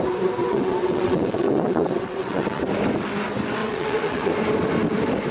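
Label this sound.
bicycle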